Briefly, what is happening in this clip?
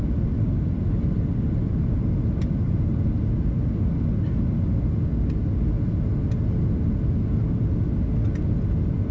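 Steady low rumble of airflow and the CFM56 engines heard inside the cabin of a Boeing 737-800 on descent.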